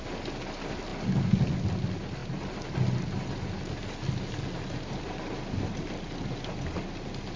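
Steady rain with thunder rumbling, heard from inside a car. The deep rumble swells about half a second in and keeps rolling in uneven waves.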